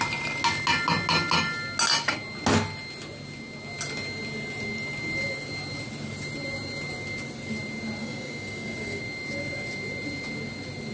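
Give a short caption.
Steel kitchenware clinking.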